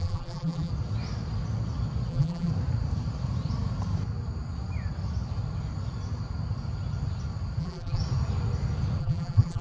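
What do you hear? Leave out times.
Steady high drone of insects, unbroken throughout, with scattered short high chirps and a low steady rumble underneath.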